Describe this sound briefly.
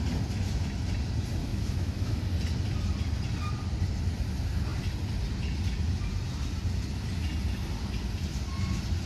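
Freight cars of a Kansas City Southern manifest train rolling over a grade crossing: a steady low rumble of steel wheels on rail.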